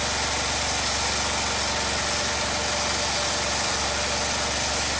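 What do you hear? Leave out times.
Small single-cylinder petrol engine fitted with an LPG converter kit, running steadily as it drives a mini rice huller, mixed with the huller's steady whirring as rice passes through.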